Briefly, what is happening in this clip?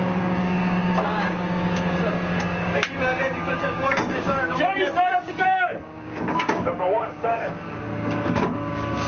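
Crew compartment of an M109A6 Paladin self-propelled howitzer: a steady mechanical hum from the running vehicle, with scattered metal clanks and knocks, and voices over it.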